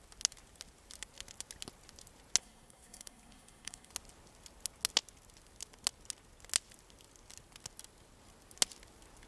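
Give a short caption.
Wood campfire crackling.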